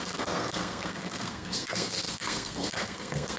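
A metal spoon stirring cereal and milk in a ceramic mug. It clinks sharply against the mug three times, about half a second apart, in the second half.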